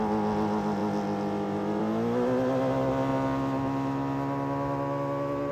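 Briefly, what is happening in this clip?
Can-Am Maverick X3 XRS side-by-side's turbocharged three-cylinder engine held at high revs during a burnout, its rear tyre spinning and smoking against the body of a wrecked car.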